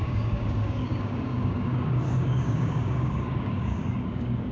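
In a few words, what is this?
electric train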